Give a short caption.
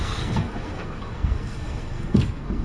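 Steady low rumble of a small fishing boat at sea.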